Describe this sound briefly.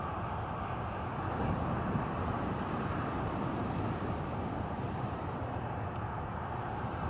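Boeing 737-300's CFM56-3 jet engines running at low taxi power, a steady rushing jet noise.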